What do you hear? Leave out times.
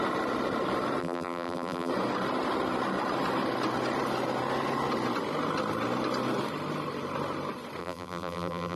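JCB 3DX backhoe loader's four-cylinder diesel engine working under load, its pitch rising and falling as the front loader bucket pushes and lifts soil.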